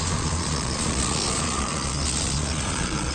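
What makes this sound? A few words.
rumble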